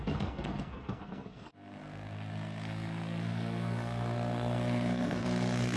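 Motorcycle engine driving past: from about one and a half seconds in it runs at a steady pitch, grows louder as it approaches, then drops slightly in pitch and fades near the end as it goes by.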